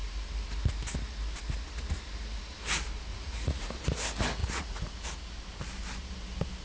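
Scattered soft taps and knocks from fingers handling a tablet's touchscreen while drawing, over a low steady room hum, with a couple of short breathy hisses.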